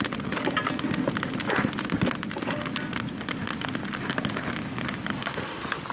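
Wood campfire crackling and popping with many sharp snaps in quick succession as the burning sticks are stirred with a stick.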